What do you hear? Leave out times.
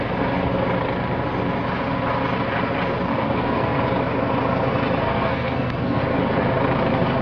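Police helicopter flying overhead.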